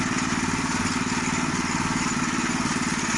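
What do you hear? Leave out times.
Veles walk-behind tractor's small single-cylinder petrol engine running steadily under way, with a fast, even exhaust beat.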